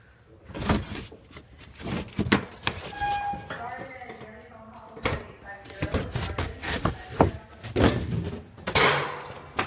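Cardboard boxes being bumped, pushed and scraped with a string of irregular thumps and knocks as a person squeezes through a tight gap between them on wire-decked storage shelving.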